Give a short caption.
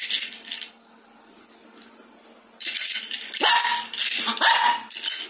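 Toy poodle barking in short sharp barks, in two bouts.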